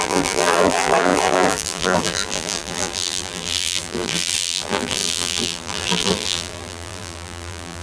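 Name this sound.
pen on paper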